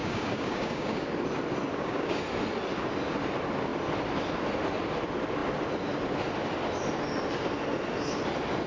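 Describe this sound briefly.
New York City subway car running through a tunnel, heard from inside the car.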